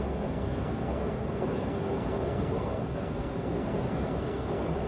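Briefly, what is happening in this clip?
Electric multiple-unit train running steadily along the line, heard from inside the driver's cab as an even rumble.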